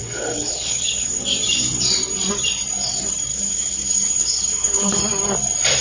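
Steady high-pitched insect chirring, with a few faint short chirps over it.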